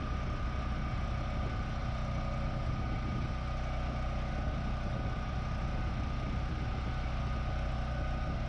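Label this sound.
generator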